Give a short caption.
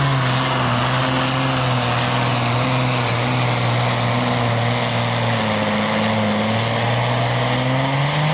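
International tractor's diesel engine running flat out while it drags a weight-transfer pulling sled, one steady loud note that sags a little in pitch as the load builds.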